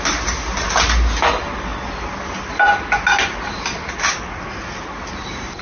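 Kitchen dishes and utensils clinking and knocking: a handful of separate clinks, the loudest about two and a half seconds in with a short ring.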